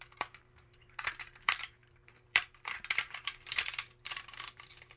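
Support material being pried and snapped off a freshly 3D-printed PLA part: a run of irregular crackles and sharp clicks, with a faint steady hum underneath.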